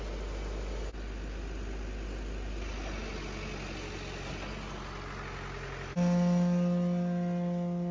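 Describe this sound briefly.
Ready-mix concrete mixer truck's engine running while concrete discharges from the drum down the chute, its tone changing abruptly several times.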